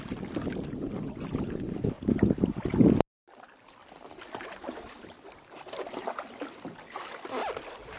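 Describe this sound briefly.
Kayak paddles dipping and splashing in river water, irregular strokes over a steady wash of moving water.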